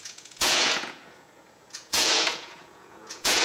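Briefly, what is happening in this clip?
Umarex Glock 19 Gen 3 non-blowback CO2 BB pistol firing steel BBs.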